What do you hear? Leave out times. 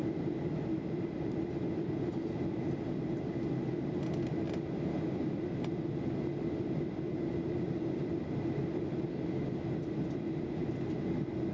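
Steady cabin noise inside a Boeing 737-8200 in flight, the rush of airflow over the fuselage and the hum of its CFM LEAP-1B turbofans, with a constant low drone and a faint thin high whine.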